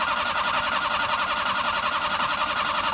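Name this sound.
car engine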